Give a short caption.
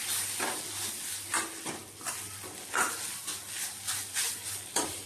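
Steel ladle stirring and scraping flour as it roasts in onion-tomato masala in a kadhai, with scattered sharp metal-on-metal clinks.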